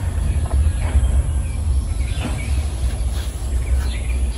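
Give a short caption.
Background ambience: a low steady rumble.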